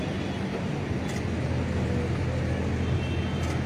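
Steady outdoor background noise with a low, even hum, like traffic or an idling engine nearby.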